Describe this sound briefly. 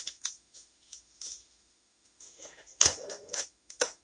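Scattered light clicks and taps from hands handling chalk-paste transfer materials and a framed board on a cutting mat.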